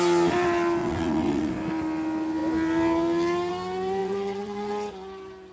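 Multirotor camera drone's electric motors and propellers whining steadily, with a pitch that shifts slightly as the throttle changes; it fades out near the end.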